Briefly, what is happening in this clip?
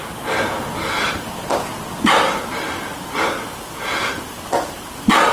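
A man breathing hard and rhythmically through push-ups late in a 100-rep set.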